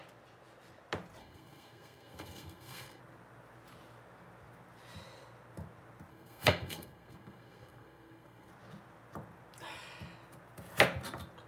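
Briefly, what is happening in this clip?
Chef's knife chopping carrots on a plastic cutting board: a few scattered strikes.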